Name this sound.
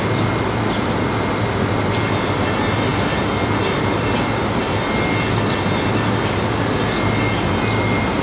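ambient noise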